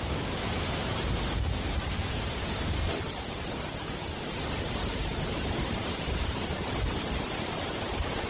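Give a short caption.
Heavy monsoon-type downpour hissing steadily, with uneven low rumbling surges now and then.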